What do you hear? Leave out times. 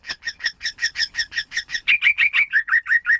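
Laughingthrush (poksay) singing: a loud, varied run of whistles with fast series of repeated notes, rising-and-falling swoops and downward-sliding whistles.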